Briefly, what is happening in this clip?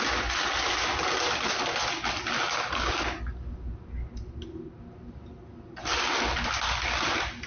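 Plastic bag of shredded cheese crinkling and rustling as it is handled.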